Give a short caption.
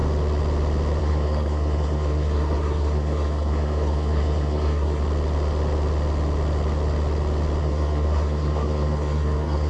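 Cessna 172's piston engine and propeller droning steadily at cruise power, with no change in pitch or level.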